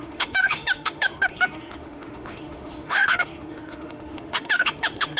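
Two rapid runs of short kissing smacks against a cockatiel, with one short cockatiel squawk between them about three seconds in.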